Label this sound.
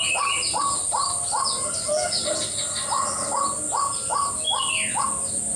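frog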